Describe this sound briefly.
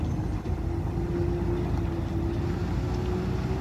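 Heavy diesel tanker semi-trailer truck working slowly round a hairpin bend.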